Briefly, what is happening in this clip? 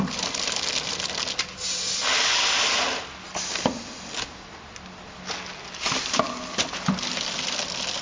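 Vertical granule filling and packing machine running through its bag-making cycle: repeated clicks and knocks from its sealing and cutting mechanism.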